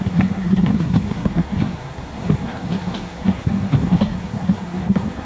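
Footsteps on a hard office floor: a quick, irregular series of light clicks and knocks over a steady low hum.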